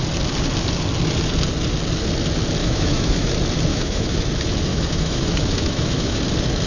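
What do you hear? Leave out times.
Heavy rain and road spray on a moving car, heard from inside the cabin: a steady rushing noise of rain on the body and windscreen, together with tyres on the flooded road.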